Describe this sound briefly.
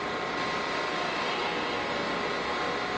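Plate rolling machine running, its rolls turning as they bend a thick steel plate into a cylinder: a steady mechanical drone of the drive and rolls.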